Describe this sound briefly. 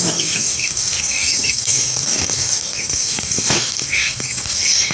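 Short whistled calls of lesser whistling ducks, repeating in small clusters, over a steady high insect trill, with a few sharp clicks between them.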